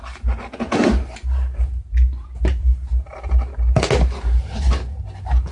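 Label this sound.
box cutter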